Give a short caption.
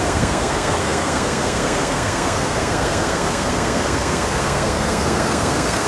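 Fountain water splashing into a stone basin.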